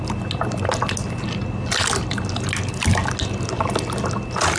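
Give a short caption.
Clear slime being poked, pressed and stretched by fingers: irregular sticky crackles and small pops, some in quick clusters. A faint steady high tone and hum run underneath.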